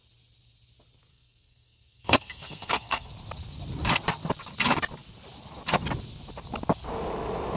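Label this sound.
sawmill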